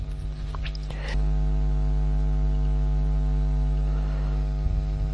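Steady electrical mains hum with its overtones, growing louder about a second in, with a couple of faint clicks.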